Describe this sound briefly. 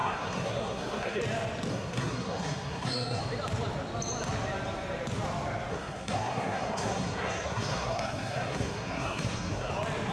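Basketball being played on a wooden court in a large echoing sports hall: a basketball bouncing, short high-pitched sneaker squeaks, and players' voices calling out.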